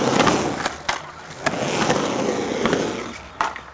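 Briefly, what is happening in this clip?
Skateboard on a concrete mini ramp: sharp clacks and knocks of the board and trucks.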